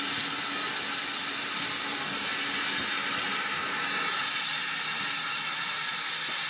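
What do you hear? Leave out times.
Steam locomotive blowing off steam in a steady hiss.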